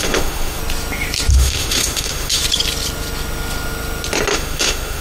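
Light clicks and taps of rigid plastic card holders being handled and set into stands on a wooden table, with a soft thump about one and a half seconds in and two sharper clicks near the end.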